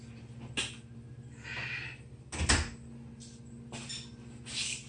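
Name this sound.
breathing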